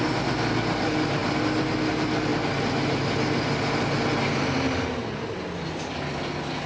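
Heuliez GX 317 city bus heard from inside, its engine running steadily under way. About four and a half seconds in, the engine note falls and quietens as the bus eases off.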